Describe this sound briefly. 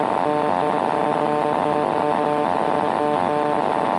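Kitfox light aircraft's piston engine and propeller running at a steady speed, heard from inside the cockpit.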